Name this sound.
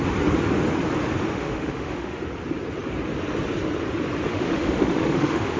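sea waves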